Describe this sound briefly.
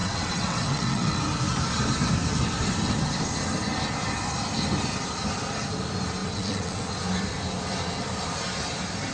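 Bulleid Pacific steam locomotive no. 34053 running slowly through the station, giving a steady hiss over a low rumble.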